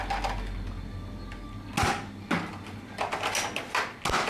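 Nerf Spectre REV-5 toy blaster being primed and fired: sharp plastic clacks, the loudest about two seconds in, then a quicker run of clicks and a sharp snap near the end.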